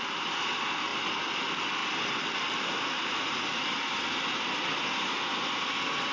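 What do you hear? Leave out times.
John Deere 6R 185 tractor and Claas Quadrant large square baler running while baling straw. A steady, dense machinery noise that grows louder as the outfit draws near.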